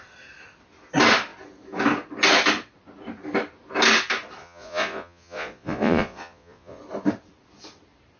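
Hard plastic Milwaukee tool case being handled on a wooden desk and opened: a series of sharp plastic clacks and knocks as it is set down, its latches snapped open and the lid lifted, the loudest about a second in.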